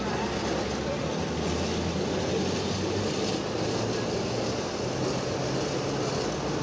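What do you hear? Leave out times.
An old Alexandria tramcar rolling slowly past at close range.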